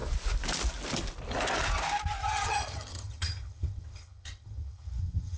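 Dry branches and sticks cracking and clattering as an armful is handled and dropped onto a woodpile, with a sharp snap about half a second in. After that it goes quiet, with a low rumble of handling noise near the end.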